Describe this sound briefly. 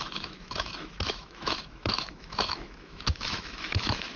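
A short-handled hand pick chopping into forest soil and leaf litter.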